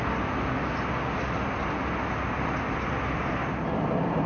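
Steady, loud rumble of an Airbus A320's CFM56 jet engines and rushing air heard inside the passenger cabin, its tone shifting slightly near the end.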